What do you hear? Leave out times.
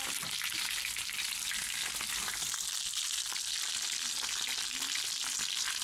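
Red tilapia frying in hot oil in a pan: a steady sizzle with many small crackling pops.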